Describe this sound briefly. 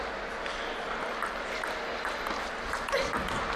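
Table tennis rally: the ball clicking off the bats and the table.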